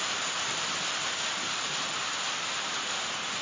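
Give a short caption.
Heavy rain falling steadily, an even, continuous hiss.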